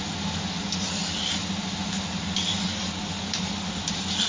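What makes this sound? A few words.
spoon stirring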